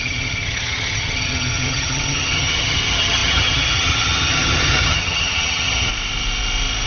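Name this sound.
motorcycle engine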